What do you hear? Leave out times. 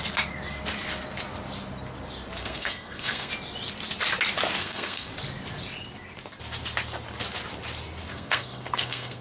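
Jack Russell terrier leaping and snapping at water balloons: its jaws clap shut with sharp snaps, amid repeated brief bursts of rustling and scuffling.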